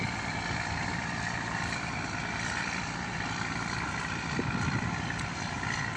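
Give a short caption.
Boat engines running with a steady hum, while gusts of wind buffet the microphone with uneven low rumbles.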